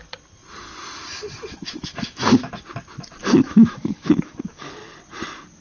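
Small black-and-tan dog growling in a run of short snarls about two to four seconds in, with breathy panting between. The snarls are a warning at a hand reaching for the food in front of it.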